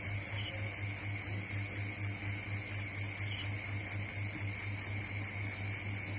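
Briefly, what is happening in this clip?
A cricket chirping steadily: a high, rapid, evenly spaced series of chirps that carries on without a break.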